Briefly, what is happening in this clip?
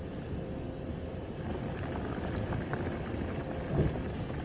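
Automatic tunnel car wash heard from inside the car: a steady low rumble of the wash machinery with a faint hum, and irregular thuds of cloth brush strips slapping the body.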